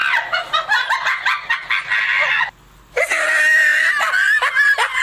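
A woman's high-pitched squealing and laughing, cut by a short drop to silence a little under three seconds in, then a run of quick rising squeals.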